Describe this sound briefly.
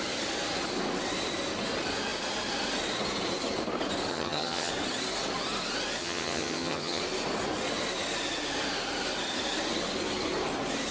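Toy RC rally car's electric motor and gear drive whining continuously as it drives on a hard floor, the whine rising and falling in pitch with the throttle.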